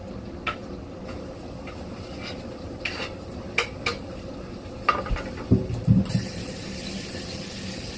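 Utensils clicking and knocking against a pot on the stove as chopped peppers go in: a handful of separate sharp clicks and a few soft low thuds. About two thirds of the way in, a steady high hiss starts abruptly and keeps going.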